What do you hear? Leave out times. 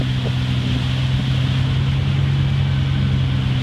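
Motorboat engine running at a steady towing speed, a constant drone, with water rushing in the wake and wind on the microphone.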